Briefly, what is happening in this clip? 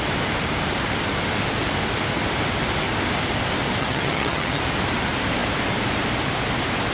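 Small waterfall and its white-water rapids rushing into a pool, a steady, unbroken noise of falling water close by.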